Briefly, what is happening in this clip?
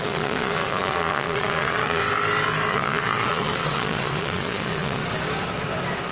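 Street traffic: motor vehicle engines running continuously, their pitch rising and falling as vehicles pass.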